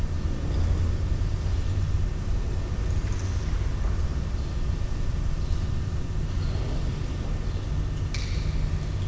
Calgary old seafood market action 03
sound action in the empty cooler room at the former seafood market of Calgary
Alberta, Canada